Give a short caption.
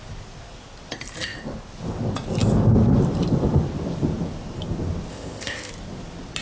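Kitchen preparation sounds.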